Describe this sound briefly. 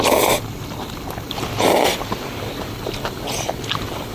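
A person slurping hot shabu-shabu vegetables (bean sprouts and greens) from a bowl and chewing them.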